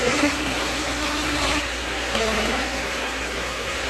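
Phomemo M110 thermal label printer feeding out a label: its paper-feed motor gives a faint, steady whine that stops a little under two seconds in, followed by a brief second whir about half a second later.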